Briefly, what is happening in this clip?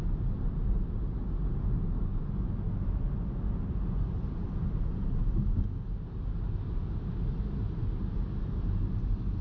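Steady low rumble of road and tyre noise heard inside the cabin of a 2021 MINI Cooper S E ALL4 Countryman plug-in hybrid on the move.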